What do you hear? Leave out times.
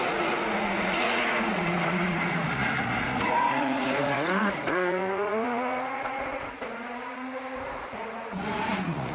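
Rally cars driven flat out on a gravel stage, one after another, among them a Citroën DS3 rally car and a Citroën C4 WRC: engines revving hard, rising and dropping in pitch through gear changes and lifts, with loose gravel hissing under the tyres. The sound changes abruptly several times as one car gives way to the next.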